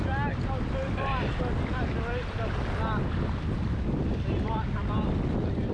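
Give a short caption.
Wind buffeting the microphone over the wash of surf and choppy sea.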